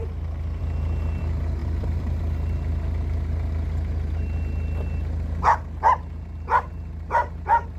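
A dog barks seven times in quick succession, starting about two-thirds of the way in, over a steady low engine rumble that runs throughout.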